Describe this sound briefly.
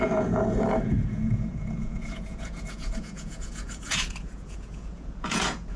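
Hands rubbing and sliding along two planed wooden boards stacked face to face.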